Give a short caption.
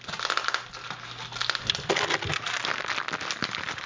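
Clear plastic packing bags crinkling and rustling as they are handled and pulled out of the stainless steel drum of a chicken plucker, among its rubber plucking fingers.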